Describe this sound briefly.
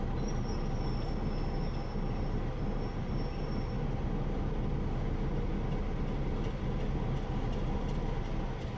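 BR Class 33 diesel locomotive D6515 passing slowly over a level crossing, its engine a steady low hum, heard from inside a waiting car.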